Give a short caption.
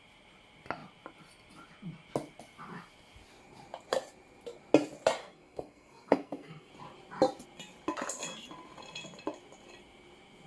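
Stainless steel mixing bowls clinking and knocking as they are handled and set down.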